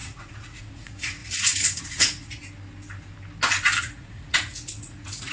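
A small plastic container handled and opened by hand: a few scattered sharp clicks and rattles, in a cluster about one and a half seconds in and again around three and a half to four and a half seconds in, over a faint steady hum.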